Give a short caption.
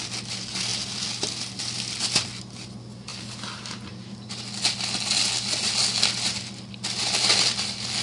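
Tissue paper crinkling and rustling as a wrapped package is handled and opened by hand.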